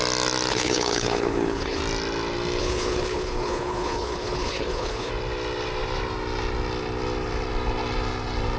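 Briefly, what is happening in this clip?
Model airplane's OS 52 four-stroke glow engine at speed in a low, fast pass.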